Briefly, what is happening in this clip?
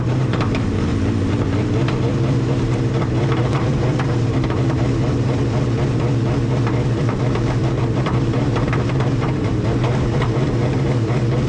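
Light aircraft engine heard from inside the cockpit.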